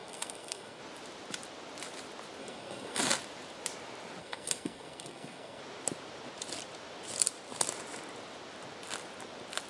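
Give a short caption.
Bark being peeled from a freshly felled log: irregular cracks and snaps, with a few longer tearing rips as strips come away.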